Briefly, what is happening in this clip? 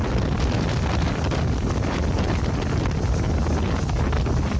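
Loud, steady wind buffeting the microphone over the running engine of a speedboat towing at speed, with the rush of its wake.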